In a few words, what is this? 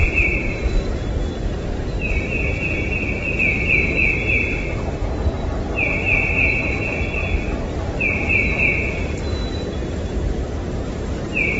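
bird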